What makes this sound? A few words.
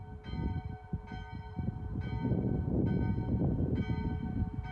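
church bell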